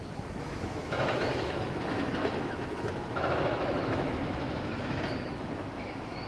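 Outdoor city ambience with wind buffeting the microphone as a constant low rumble, two stretches of louder rushing noise of about two seconds each, and a few faint short high chirps.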